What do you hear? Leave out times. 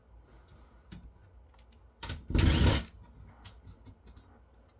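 Cordless drill/driver spinning in several short bursts as it backs out the screws holding a motherboard, with quiet handling between bursts.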